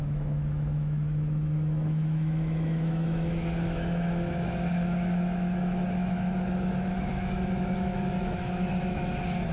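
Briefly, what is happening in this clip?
Volkswagen Voyage's four-cylinder engine heard from inside the cabin under hard track driving.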